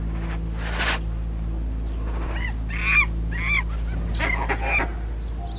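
A quick run of about six short, honking animal calls in the second half, with a short noisy burst about a second in.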